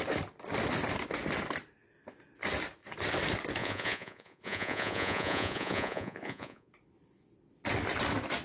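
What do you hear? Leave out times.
Brown paper take-out bag crinkling and rustling in irregular bursts as a cat plays in and under it and a hand moves the paper.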